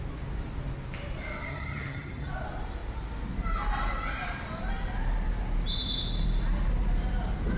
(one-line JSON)
{"title": "Sec., Beitou Rd., Beitou Dist., Taipei City - MRT train sounds", "date": "2015-07-30 19:03:00", "description": "under the track, MRT train sounds\nPlease turn up the volume a little. Binaural recordings, Sony PCM D100+ Soundman OKM II", "latitude": "25.13", "longitude": "121.50", "altitude": "10", "timezone": "Asia/Taipei"}